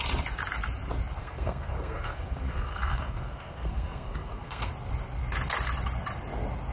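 Wind rumbling on the microphone, with scattered small clicks and rustles of fishing rod and tackle being handled; a sharper click about five and a half seconds in.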